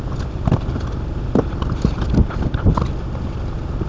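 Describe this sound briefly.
Irregular clicks, taps and light scrapes of a screwdriver and a plastic wall outlet being handled and screwed into its wall box, over a steady low background hum.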